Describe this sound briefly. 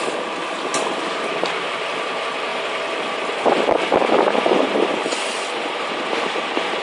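Fishing boat's engine running steadily.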